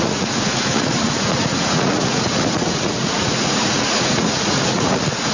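Wind blowing across the microphone: a steady rushing noise that swells and dips a little.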